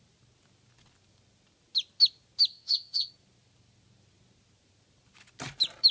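Newborn Muscovy duckling peeping: five short peeps in quick succession, each sliding down in pitch. Near the end come a few knocks and the peeping starts up again.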